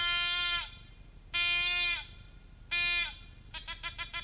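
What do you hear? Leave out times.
Hunting horn blown in three long, steady blasts, each sagging a little in pitch as it ends.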